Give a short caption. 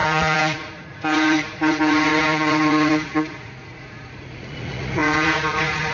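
Truck horns honking as trucks drive past, with engine and road noise between.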